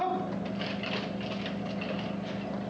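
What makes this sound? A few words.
martial arts shout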